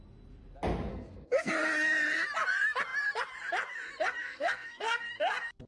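A person laughing in a quick run of short bursts, about three a second, each rising in pitch, lasting about four seconds after a brief rush of noise about half a second in.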